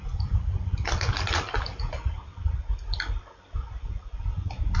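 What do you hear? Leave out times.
Potato crisps being chewed.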